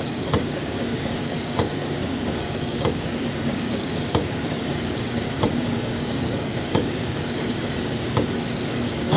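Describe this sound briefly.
Horizontal boring machine running a spot drill in a drill chuck against a steel block.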